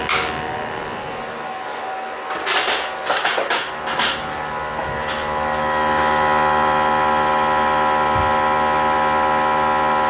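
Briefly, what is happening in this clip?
A small electric motor hums steadily with several tones at once.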